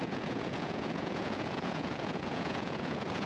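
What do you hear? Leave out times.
Motorcycle riding at highway speed: steady wind rushing over the microphone, mixed with the bike's engine and road noise.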